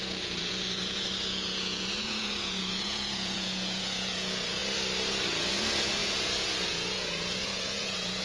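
Diesel pulling tractor's engine running flat out under load as it drags the sled: a loud, steady engine note with a strong hiss above it.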